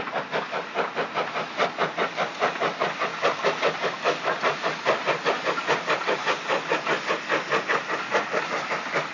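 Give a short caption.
LBSCR E4 class 0-6-2 tank locomotive working hard up a gradient with a train.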